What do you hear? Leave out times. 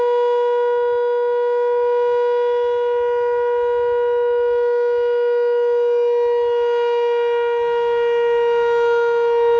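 Federal Signal single-tone electromechanical warning siren sounding during its monthly test, held at a steady pitch with no rise or fall.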